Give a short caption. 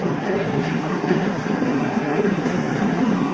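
The sound of a large poultry-house fire as fire crews work it.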